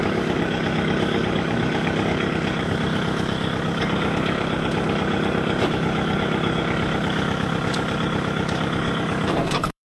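Kubota MU5502 tractor's four-cylinder diesel engine idling steadily with an even knock, until the sound cuts off abruptly near the end.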